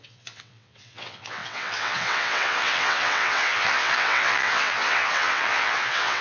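Audience applauding, starting about a second in after a few faint knocks and building quickly to a steady level.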